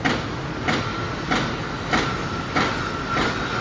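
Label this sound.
machine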